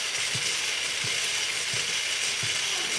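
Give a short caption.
Small electric motor and gearbox whirring steadily inside a motorised doll.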